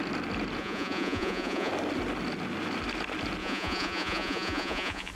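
Bicycle tyres rolling fast over a dirt forest road: a steady rumbling crunch with wind buffeting the microphone, and a few sharp rattles near the end.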